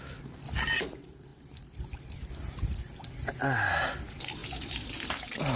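Tap water pouring and splashing onto a forged steel cleaver blade lying on wet concrete, with a brief louder sound about three and a half seconds in.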